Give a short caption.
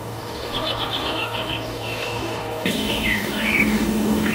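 Birds chirping.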